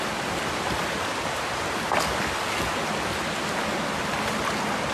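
Steady rushing of shallow river water, with one short click about two seconds in.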